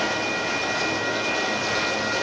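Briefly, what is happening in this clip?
Union Pacific freight train of auto-rack cars and boxcars rolling steadily past at a grade crossing: a continuous rolling rumble with occasional clicks. Three steady high-pitched tones sound over it throughout.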